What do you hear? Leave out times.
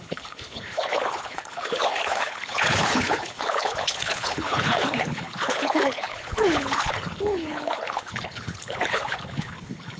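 Water splashing and sloshing as a child swims through a river.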